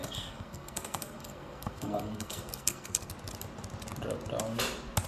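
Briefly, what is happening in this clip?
Typing on a computer keyboard: an irregular run of key clicks.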